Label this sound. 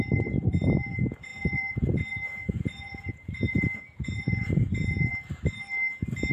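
level crossing bell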